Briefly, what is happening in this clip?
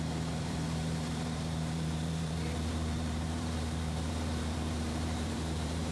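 Van's RV-8's piston engine and propeller running, heard from inside the cockpit as a loud, steady drone during aerobatic flight.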